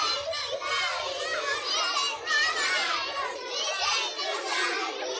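A group of young children's voices chattering and calling out over one another, with no single clear speaker.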